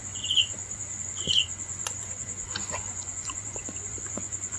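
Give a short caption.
Insects trilling steadily at a high pitch.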